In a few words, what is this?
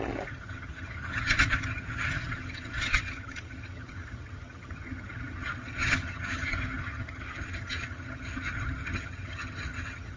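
shotgun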